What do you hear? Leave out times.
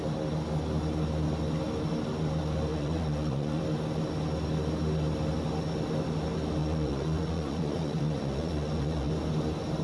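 Antonov An-26 twin turboprop engines running with a steady propeller drone.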